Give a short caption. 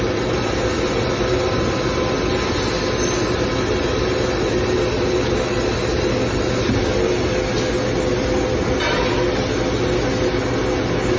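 CNC machining centre running, its axis drives moving the spindle head around the ballbar's circle during a ballbar test of the machine's motion.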